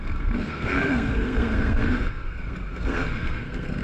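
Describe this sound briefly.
Dirt bike engine revving up and down as it rides a rough trail, with knocks and clatter from the bumps.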